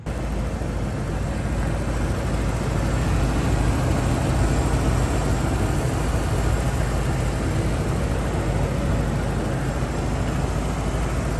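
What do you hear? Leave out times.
Trucks driving off and passing on a road, their engine note stepping up and down as they pull away.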